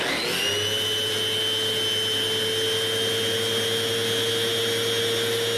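Festool Rotex random-orbital sander running on a pine board with regular sandpaper. It spins up quickly at the start, runs at a steady pitch with a high whine over the rasp of the abrasive, and stops abruptly at the very end.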